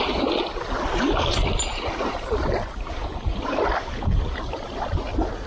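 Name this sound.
lapping water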